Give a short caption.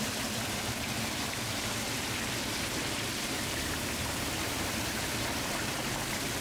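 Flour-coated squid pieces deep-frying in a vat of hot oil.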